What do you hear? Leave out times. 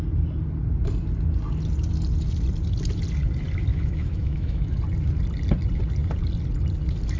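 Hot braising broth being poured from one pot into another, a steady pour and trickle.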